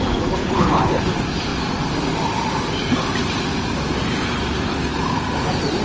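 Steady low outdoor background noise, with faint distant voices now and then.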